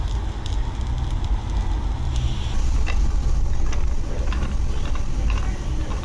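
Raw peanuts being turned with a wooden spoon in a nonstick frying pan, the nuts clicking and rattling against each other and the pan. The clatter gets louder about three seconds in.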